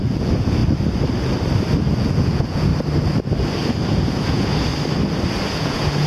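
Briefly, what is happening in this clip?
Wind buffeting the microphone, loud and steady, over the rush of water and breaking waves around a sailing yacht running through rough seas.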